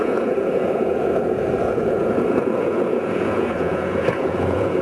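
Small hard wheels rolling over asphalt, a steady rumble.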